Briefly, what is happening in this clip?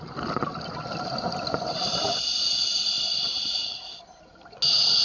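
Scuba regulator breathing underwater: several hissing inhalations alternate with long, gurgling runs of exhaled bubbles.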